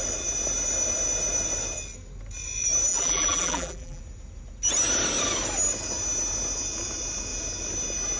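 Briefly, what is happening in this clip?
Electric motor and gear drivetrain of a radio-controlled rock crawler whining steadily at crawling speed as it climbs rock.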